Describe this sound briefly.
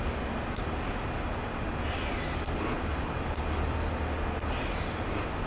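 Computer mouse clicking.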